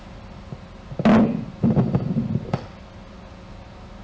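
Handheld microphone being set down and handled on a table: a sharp, loud knock about a second in, then about a second of bumping and rubbing handling noise. A steady room hum runs underneath.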